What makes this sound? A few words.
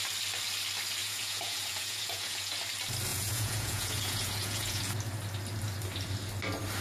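frying food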